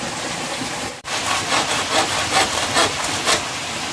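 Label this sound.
hand saw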